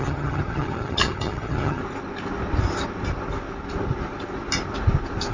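Eating by hand: faint chewing and mouth clicks, with fingers mixing rice on a steel plate, heard as scattered sharp little clicks.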